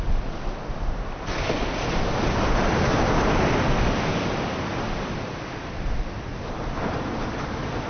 午沙港, Beigan Township - Sound of the waves
Sound of the waves, Very hot weather, Small port
Zoom H6 XY